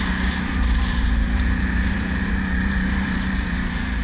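Quad bike (ATV) engine running steadily while riding along, a low rumble with a steady hum that holds its pitch.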